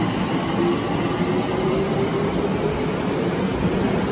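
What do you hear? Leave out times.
Tokyo Metro Namboku Line subway train pulling away from the platform: the electric traction motors whine in several rising tones as it accelerates, over a steady rumble of wheels on rail that grows louder.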